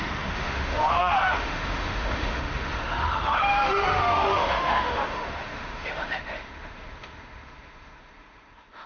Above-ground, observing Smith Tower. Traffic, pedestrian chatter. "Bill Speidel's Underground Tour" with tour guide Patti A. Stereo mic (Audio-Technica, AT-822), recorded via Sony MD (MZ-NF810).
WA, USA, 12 November 2014